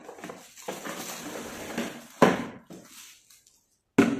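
Hard moulded-plastic chair parts being handled and set down on a stone floor, with plastic wrapping rustling. Two sharp knocks, about two and a half seconds in and near the end.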